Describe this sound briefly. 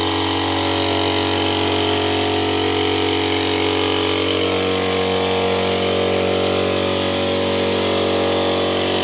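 Air compressor running steadily, feeding a spray gun: an even motor hum with a constant airy hiss over it.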